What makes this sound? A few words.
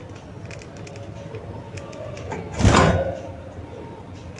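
budgerigar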